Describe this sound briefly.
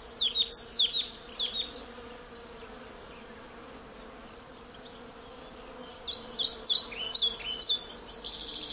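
Hundreds of honey bees foraging together make a steady hum.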